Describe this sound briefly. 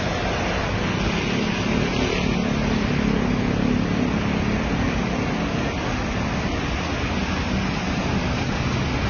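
Steady roadway traffic noise.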